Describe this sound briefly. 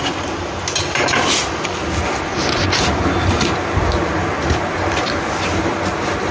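Plastic strapping bands being pulled off a cardboard parts box and the box flaps opened by hand: irregular sharp clicks, scrapes and cardboard rustling.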